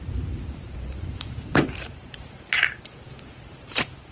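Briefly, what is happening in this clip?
Hands squeezing, kneading and stretching glossy glitter slime: sticky crackling and popping, with irregular sharp snaps and a few louder pops as the slime pulls apart and closes.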